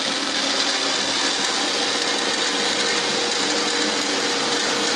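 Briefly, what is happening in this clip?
Milling machine running steadily.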